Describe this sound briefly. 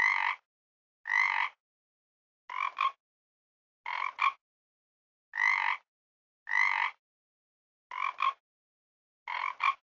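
A frog croaking over and over.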